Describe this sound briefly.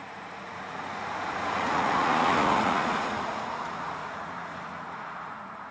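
A Hyundai i20 Coupé with a 1.0 T-GDI turbo petrol engine driving past on an open road.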